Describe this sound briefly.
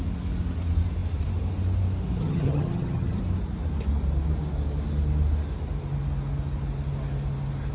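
Road traffic: a motor vehicle engine running close by, its low hum shifting in pitch as it passes, over a steady street rumble.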